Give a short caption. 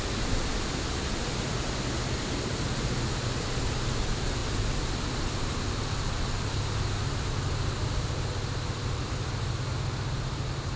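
Fire burning in a fire pit.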